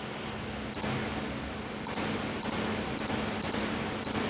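Computer mouse button clicks, about seven quick press-and-release clicks, most in fast pairs, starting about a second in, as options in a software menu are clicked through. Faint, over quiet room tone.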